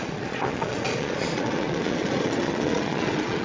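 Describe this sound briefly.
Steady restaurant background hum with a few light clicks of tableware.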